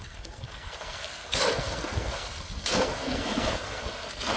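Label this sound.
water splash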